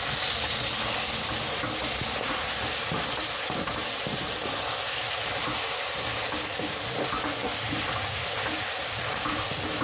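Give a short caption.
Chicken pieces in spiced masala sizzling in a cast-iron kadai while a wooden spatula stirs and scrapes them.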